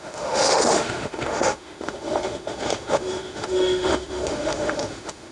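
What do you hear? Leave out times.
Close-up sounds of eating rice and egg curry by hand: irregular wet chewing and mouth clicks, with fingers mixing rice on a steel plate.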